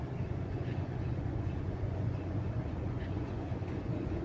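Three Norfolk Southern diesel-electric road locomotives (an ES40DC, an AC44C6M and an SD70ACe) running under load as they pull a freight train away from a stop: a steady, loud low engine drone.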